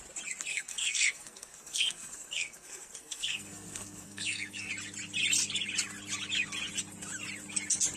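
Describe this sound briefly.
A flock of budgerigars chirping and chattering, many short high calls overlapping without pause.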